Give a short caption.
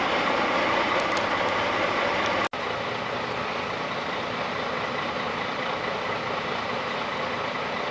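Steady engine rumble of heavy recovery trucks running, with street noise.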